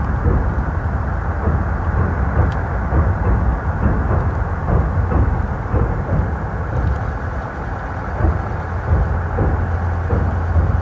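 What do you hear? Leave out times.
Diesel railcar running across a railway bridge: a steady low drone with continual irregular clatter from the wheels.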